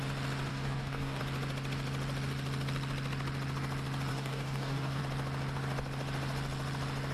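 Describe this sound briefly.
Boeing 757-27A freighter's jet engines running at taxi power: steady engine noise with a strong low hum.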